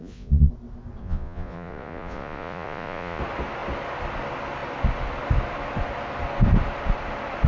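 Mid-1940s Westinghouse Power-Aire 16-inch desk fan switched on: a low motor hum, then the rush of air from the blades builds over the first two seconds or so as it comes up to speed and settles into a steady whoosh. A few low thumps come about half a second in and near the end.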